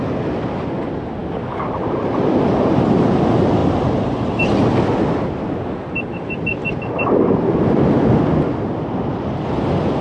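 Ocean swell breaking and washing over a rock ledge in surges, with wind on the microphone. About halfway through comes a brief run of light ticks.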